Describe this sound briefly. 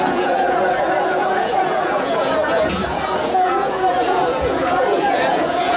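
Congregation praying aloud all at once: many overlapping voices, steady and loud.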